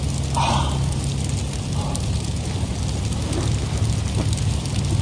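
Steady rain falling, with many small drops ticking and dripping close by over a low, even rumble.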